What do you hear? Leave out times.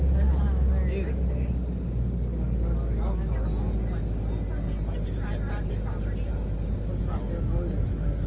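A moving bus heard from inside its cabin.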